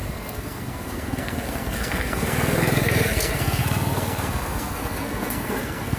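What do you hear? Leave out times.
A motor vehicle engine running nearby.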